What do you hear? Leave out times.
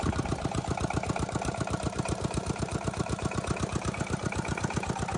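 Old single-cylinder diesel engine running steadily under load, belt-driving a water pump, with an even, rapid chugging beat throughout.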